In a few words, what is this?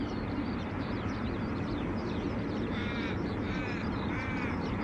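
diesel locomotive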